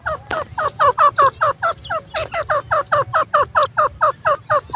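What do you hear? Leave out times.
Grey francolin (teetar) calling.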